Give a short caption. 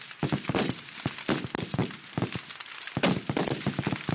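Rifle fire from many rifles along a firing line at a long-range match.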